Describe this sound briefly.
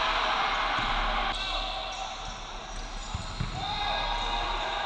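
Futsal ball kicked and bouncing on a hard indoor court, a scatter of sharp thuds, over players and spectators shouting in the sports hall.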